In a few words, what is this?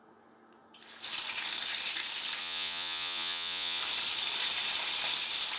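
frying food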